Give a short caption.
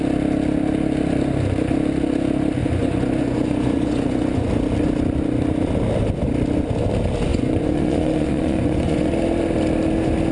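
Dirt bike engine running while riding over gravel, holding a fairly even pitch with several dips and rises as the throttle is eased off and opened again.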